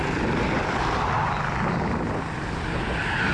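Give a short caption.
Wind rushing over the camera microphone of a moving bicycle: a steady low rumble with a few swells that come and go.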